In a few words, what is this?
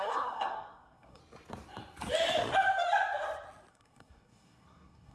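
laughter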